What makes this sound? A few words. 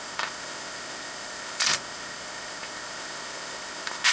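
camera shutter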